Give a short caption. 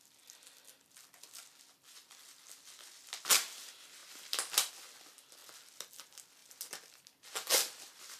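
Plastic bubble wrap crinkling and crackling as it is cut with scissors and pulled apart by hand.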